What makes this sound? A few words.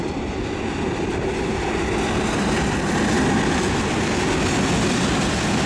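freight train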